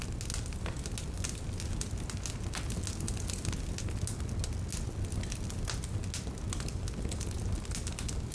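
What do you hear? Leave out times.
Fire crackling, with frequent sharp pops over a steady low rumble.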